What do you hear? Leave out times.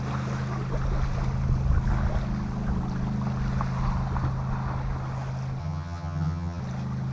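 Motorboat engine droning steadily out on the lake, a continuous low hum of unchanging pitch.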